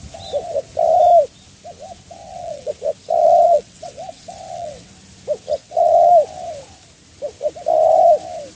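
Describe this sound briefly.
Spotted dove cooing.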